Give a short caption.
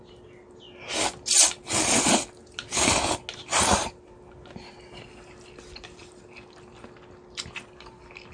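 Noodle soup being eaten with wooden chopsticks: small clicks and taps against the bowl.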